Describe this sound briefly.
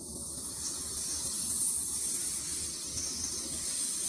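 Cobra hissing.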